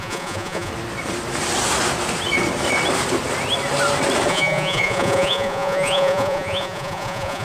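Small birds chirping faintly in the background: short rising chirps repeated many times, with a few brief whistled notes. A faint steady hum sits under them in the middle.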